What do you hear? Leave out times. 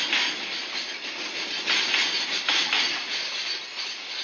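Container wagons of a freight train rolling past, their wheels clattering over the track joints in repeated clusters of sharp clanks over a steady rolling noise.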